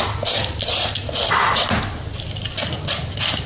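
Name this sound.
vegetable shredder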